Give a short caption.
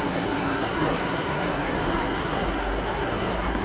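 V/Line N Class diesel locomotive running steadily: a deep engine rumble under a constant hum, with a faint high whine that slowly rises and falls.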